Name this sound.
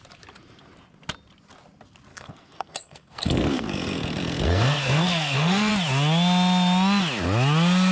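chainsaw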